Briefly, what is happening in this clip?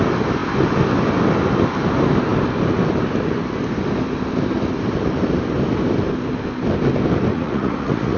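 Steady wind rush on the microphone of a camera mounted on a moving Honda Dio scooter, mixed with the scooter's running and the noise of traffic around it.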